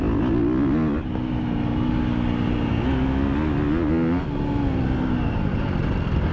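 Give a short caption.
KTM motocross bike engine heard close up from on board, revving hard and falling away again and again as the throttle is opened and shut on the dirt track.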